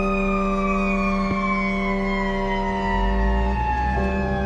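A fire engine's mechanical Q siren winding down, its wail falling slowly and steadily in pitch. It is heard from inside the cab over the steady drone of the truck's Cummins M11 diesel engine.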